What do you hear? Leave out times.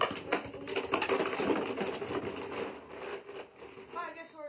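Plastic-and-metal Beyblade spinning tops whirring and clashing in a plastic stadium.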